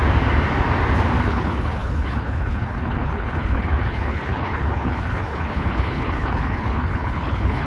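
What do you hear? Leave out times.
Steady low rumble of urban traffic noise.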